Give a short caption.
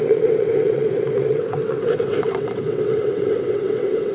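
Handheld butane torch on a cassette gas canister: a few light metallic clicks.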